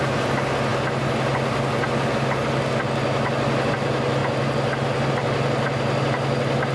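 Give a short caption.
Semi truck's diesel engine and road noise running steadily, heard from inside the cab while cruising on the highway.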